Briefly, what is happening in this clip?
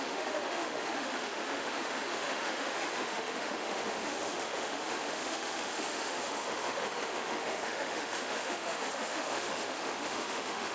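A long freight train of tank cars, covered hoppers and boxcars rolling past close by.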